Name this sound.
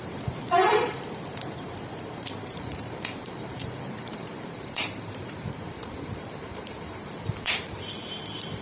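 earbud case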